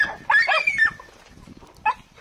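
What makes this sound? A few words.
dog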